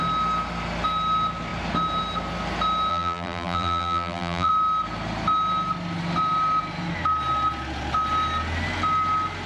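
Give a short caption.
1999 International 4700 dump truck's DT466 inline-six diesel engine running and revving as the truck maneuvers, with its backup alarm beeping steadily while it reverses.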